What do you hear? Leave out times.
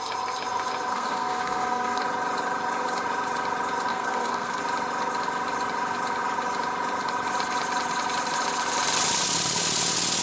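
Stuart S50 single-cylinder horizontal model steam engine running on compressed air, a steady mechanical hum with its flywheel spinning freely.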